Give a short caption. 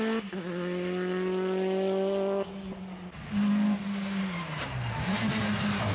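Hillclimb race car engines at full throttle.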